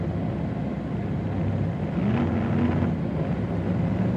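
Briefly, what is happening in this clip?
Car running at freeway speed, heard from inside the cabin: a steady mix of engine, tyre and road noise.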